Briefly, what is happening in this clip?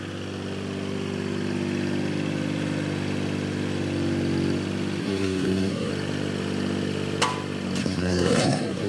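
Takeuchi TB015 mini excavator's diesel engine running steadily, its note shifting several times as the machine is worked.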